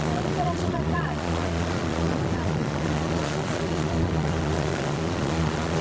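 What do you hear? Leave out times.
Long-tail boat's engine running steadily while under way, with wind on the microphone and water rushing past the hull.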